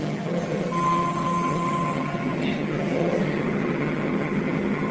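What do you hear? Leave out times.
Automatic car wash tunnel running: a steady, loud wash of water spray and motor-driven cloth curtains and brushes slapping over a car.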